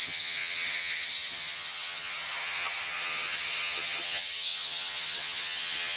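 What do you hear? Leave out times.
Handheld electric angle grinder working the surface of a wood carving.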